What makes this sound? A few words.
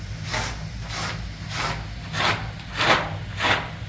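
rubbing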